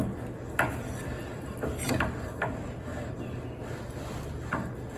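Stiff swivel top of a tractor three-point lift link, clamped in a vise and freshly oiled, being worked with a bar to make it turn: about five faint metal clicks spread over a few seconds.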